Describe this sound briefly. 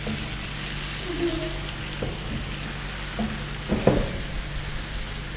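Beef pasanday and chopped tomato–green chilli gravy sizzling in hot oil in a frying pan as a spatula stirs them together. A few knocks of the spatula against the pan come through the steady sizzle.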